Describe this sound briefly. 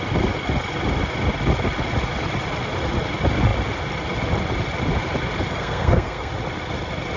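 Steady engine and road noise from the moving vehicle that carries the microphone, with wind buffeting the microphone in irregular low thumps.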